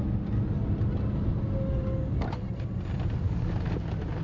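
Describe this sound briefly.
Fendt 942 tractor's diesel engine running steadily under load as it pulls a mounted reversible mouldboard plough through the ground.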